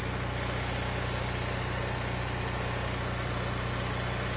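A steady, low mechanical hum from a running machine, with a fast, even flutter in it.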